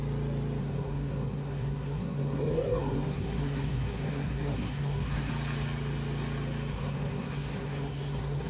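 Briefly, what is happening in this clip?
A fire engine's pump engine runs steadily, feeding a fire hose whose water jet hisses against a wet concrete floor.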